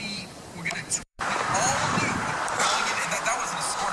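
Tivoli Audio Model One table radio playing a talk station, heard faintly from a distance across a yard. There is a sharp click just under a second in, then a brief dropout where the recording cuts, after which the talk is a little louder.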